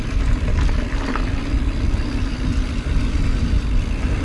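A mountain bike rolling fast over a dirt and rock trail, with a steady wind rumble on the microphone and a few light clicks and rattles.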